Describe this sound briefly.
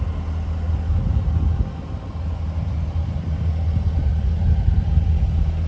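Jaguar F-Type SVR's supercharged 5.0-litre V8 idling steadily, a low, even exhaust note.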